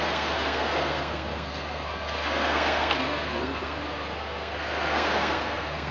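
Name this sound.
waves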